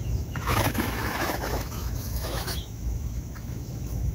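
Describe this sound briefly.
Trowel spreading and smoothing wet foamed aircrete in block molds: several soft scraping strokes.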